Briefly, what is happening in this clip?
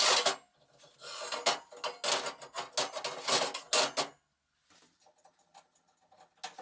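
Metalworking sounds in sequence: irregular crackling bursts.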